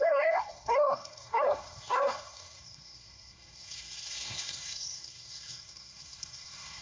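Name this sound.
dog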